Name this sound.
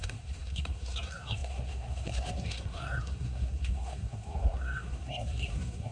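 duckling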